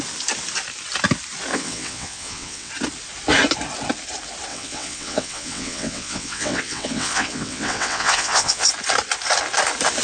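Husky eating dry kibble from a metal bowl: irregular crunching and clicking of the food as it chews, with a louder crunch about three seconds in and busier clicking near the end.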